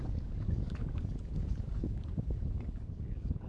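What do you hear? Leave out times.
Wind buffeting a camera microphone on an open boat.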